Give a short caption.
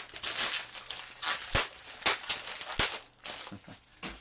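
Large industrial bubble wrap crinkling as it is pulled and handled.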